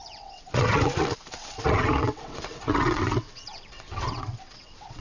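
Lions snarling and roaring at close quarters: four short, loud calls about a second apart, the last one weaker, in an aggressive face-off between lionesses and a male lion.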